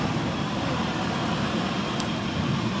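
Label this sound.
traffic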